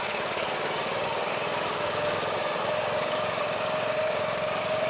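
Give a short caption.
Motor Sich MB-8 walk-behind tractor's engine running steadily under load as it pulls a plough through the soil.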